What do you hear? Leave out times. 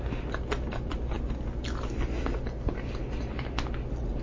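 Close-miked chewing of a mouthful of soft strawberry-yogurt cream roll cake, heard as many small mouth clicks.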